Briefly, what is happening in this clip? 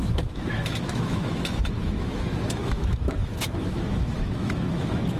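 Steady low rumble of flight-line background noise, with light clicks, clinks and rattles of a helicopter crewman's flight helmet and vest gear as he puts them on and adjusts them.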